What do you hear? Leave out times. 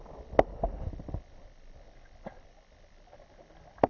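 Handling noise on the microphone.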